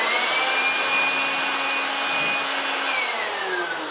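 Corded handheld electric blower switched on: its motor whine rises quickly and holds steady over a loud rush of air. About three seconds in it is switched off and the whine falls away as the motor spins down.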